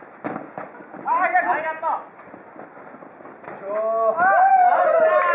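Futsal players shouting to each other during play, loudest in the second half, with a few sharp thuds of the ball being kicked.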